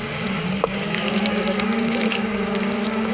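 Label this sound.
motorcycle engine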